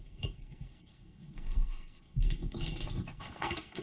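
Irregular clicking and tapping with some rustling: objects being handled on a desk, busiest in the second half.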